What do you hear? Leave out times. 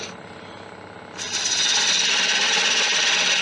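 Bowl gouge cutting into a wood blank spinning on a Laguna 1836 wood lathe.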